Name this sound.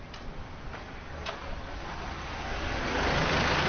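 vehicle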